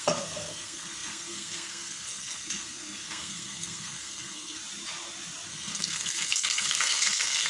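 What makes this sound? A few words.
frying oil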